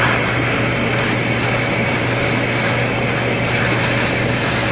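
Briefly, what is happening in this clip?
A steady mechanical drone: a low hum under an even hiss that does not change.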